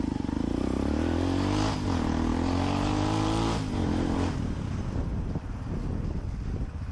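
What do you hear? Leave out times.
Motorcycle engine heard from the rider's seat while riding, its pitch rising and falling with throttle and gear changes, over steady road noise.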